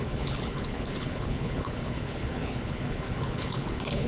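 A few light clicks and taps of a black carbine-kit grip being handled while a screw is driven into it with a small screwdriver, more of them near the end, over a steady low background hum.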